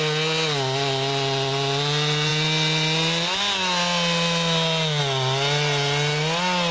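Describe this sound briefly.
Stihl chainsaw idling.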